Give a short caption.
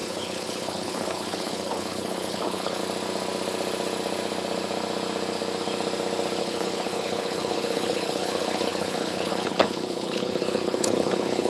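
Bucket truck's engine running steadily, powering the boom's hydraulics as the bucket is raised and lowered, with a few short knocks.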